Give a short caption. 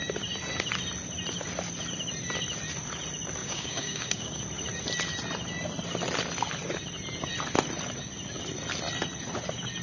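Steady high-pitched drone of night insects in a rice field.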